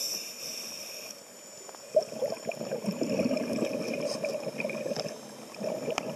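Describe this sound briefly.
Scuba regulator breathing heard underwater.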